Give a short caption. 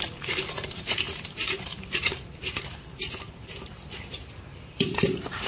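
Small live fish tipped into a metal bowl, flapping and slapping against it in a rapid patter of clicks.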